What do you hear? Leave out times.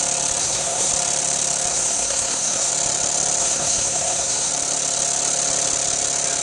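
Small student-built single-cylinder compressed-air engine with a flywheel, running at speed on shop air fed from a hose and blow gun: a loud steady air hiss over the engine's steady hum.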